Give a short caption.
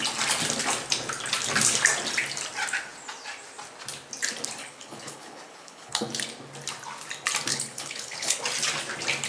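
Water sloshing and splashing in a water-filled laundry sink as hands rub and turn a batch of red fruits to wash them, with irregular sharp splashes.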